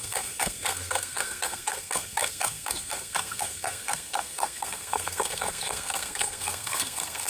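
A hand beating thick besan (gram-flour) batter in a stainless steel bowl: rhythmic wet slaps and clicks, about four or five a second, growing fainter and less regular about four and a half seconds in. The batter is being beaten to aerate it, so that the boondi come out light and puffed.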